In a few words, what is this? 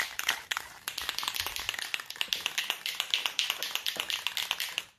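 spray paint can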